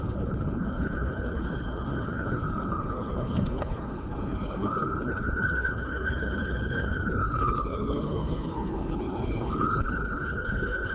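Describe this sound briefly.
Heavy wind and road noise on the microphone of a moving e-bike.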